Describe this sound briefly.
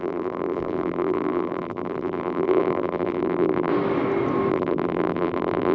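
Airbus A350-1000's two Rolls-Royce Trent XWB turbofans running at takeoff thrust as the airliner climbs out.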